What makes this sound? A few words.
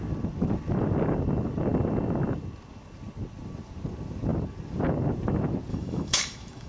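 rifle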